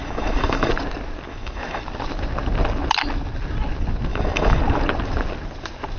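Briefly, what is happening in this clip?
Wind buffeting the microphone while on the move, with a low rumble that swells and fades and a few light clicks.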